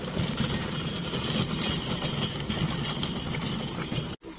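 A wheeled cart pushed along a gravel road, its wheels rolling and crunching steadily together with footsteps; the noise cuts off abruptly near the end.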